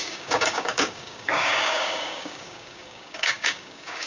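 A stiff decal sheet rustling and crackling as it is handled, with a short hiss partway through that fades out, then two sharp clicks near the end from a small pair of scissors.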